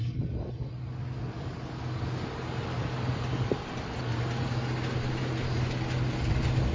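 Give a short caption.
International 5488 tractor's six-cylinder turbo diesel running steadily under load while pulling a New Holland BB940 big square baler through straw, with the baler's mechanism clattering.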